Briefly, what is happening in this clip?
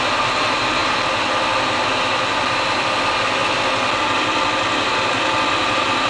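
Manual milling machine running with an end mill cutting a metal plate: a steady, noisy whir with a strong hiss.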